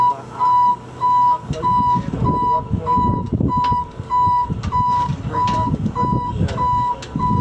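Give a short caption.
Dump truck unloading dirt.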